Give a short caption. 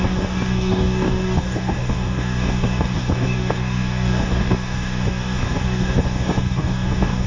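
Electric motor and propeller of a Carbon-Z Cessna 150 RC floatplane running steadily at taxiing throttle, a steady whine, with water washing along the floats and wind on the onboard microphone.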